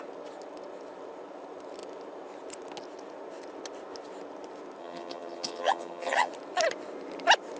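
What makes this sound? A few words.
carburetor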